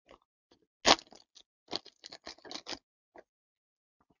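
Foil trading-card pack wrapper being pulled open and the cards slid out. A sharp crinkle comes about a second in, then a quick run of short rustles and scrapes.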